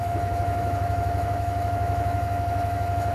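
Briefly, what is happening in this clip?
Abra water taxi's inboard engine running steadily under way, a constant low drone with a steady whine over it, heard from aboard the wooden boat.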